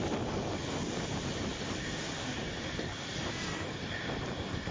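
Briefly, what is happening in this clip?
Continuous rushing road and traffic noise picked up by a camera on a bicycle riding wet streets, sped up for a timelapse.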